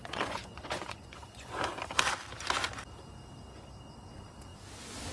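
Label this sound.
snack packet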